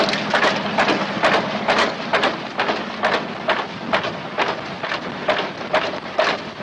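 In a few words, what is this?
boat machinery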